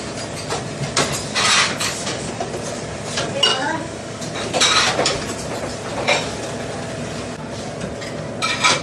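Kitchen background: a steady hum with scattered clinks of dishes and utensils, the sharpest one about three and a half seconds in.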